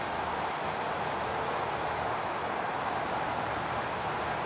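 Steady, even outdoor hiss with no tone or rhythm in it.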